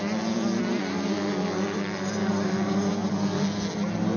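Several off-road racing motorcycles running hard together, their engine notes overlapping and wavering as the riders work the throttle through the turns.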